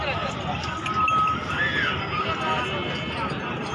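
Goats bleating close by, with people talking in the background.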